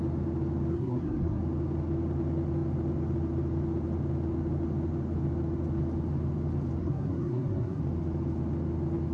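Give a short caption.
Steady cabin noise of a Boeing 737-700 in its climb, heard inside the cabin: the CFM56-7B engines and the airflow make an unbroken drone with a steady hum running through it.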